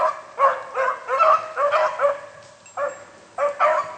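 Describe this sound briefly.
A pack of beagles baying on a rabbit's track.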